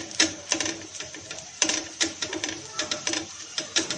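Steel spoon tapping and pressing bread slices on a tawa griddle while they toast in ghee: a quick, uneven series of metallic clicks and taps, about two to three a second.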